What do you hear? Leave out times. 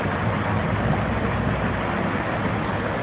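Fast river water rushing steadily, with the heavy diesel engines of a wading KrAZ tanker truck and a bulldozer running underneath.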